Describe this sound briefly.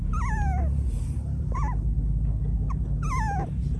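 Young puppies whimpering.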